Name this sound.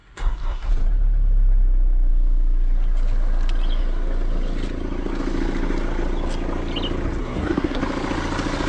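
car engine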